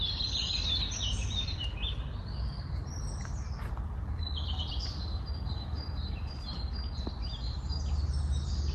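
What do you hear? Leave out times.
Several songbirds singing and chirping in woodland.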